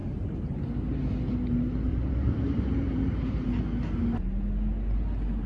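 Steady low rumble with a droning engine-like hum, typical of a motor vehicle. The hum drops a little in pitch about three-quarters of the way through.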